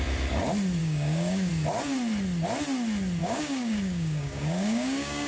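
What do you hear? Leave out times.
2006 Suzuki GSX-R600's inline four-cylinder engine idling steadily through a Hindle full exhaust with its quiet insert fitted.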